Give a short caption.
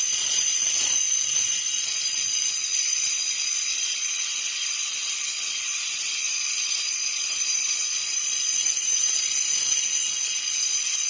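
Handheld power tool carving into a stone boulder: a steady high-pitched whine over a hiss, running without a pause.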